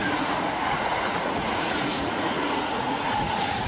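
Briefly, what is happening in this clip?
Kintetsu electric train running through a station.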